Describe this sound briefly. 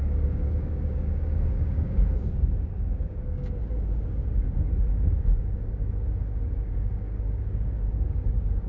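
Car interior noise while driving: engine and tyres give a steady low rumble inside the cabin, with one steady hum running over it.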